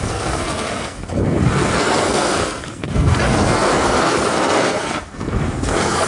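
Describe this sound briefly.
Skis carving turns on a groomed piste: a steady rushing scrape of the edges on the snow that breaks off briefly at each change of turn.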